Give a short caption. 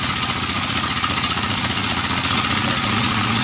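Sawmill band saw running steadily with an engine-like hum while an albasia log is fed through it and a board is sawn off.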